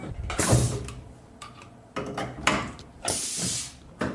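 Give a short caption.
CNC machining center spot-drilling steel.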